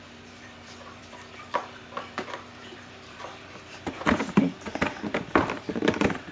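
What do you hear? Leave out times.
Cats moving about in a cardboard box, scratching and rustling on the corrugated cardboard scratcher and paper shred: a few light clicks.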